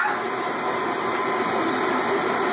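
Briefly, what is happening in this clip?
Steady rush of air with a faint whine from the blower system feeding foam-ball air cannons, with a few faint pops as balls are fired.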